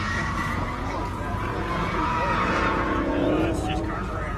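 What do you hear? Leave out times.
Outdoor car-show background: a distant car engine running with slow rises and falls in pitch, over a steady low rumble and indistinct voices.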